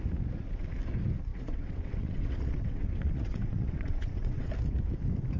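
Mountain bike ridden over a dirt trail: wind buffeting the mounted camera's microphone over the tyres' low rumble, with scattered clicks and rattles from the bike.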